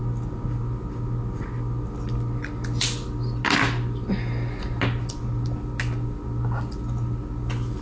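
Felt-tip marker being capped and set down on a table: a few sharp clicks, the loudest a quick double click about four seconds in, over a steady low hum.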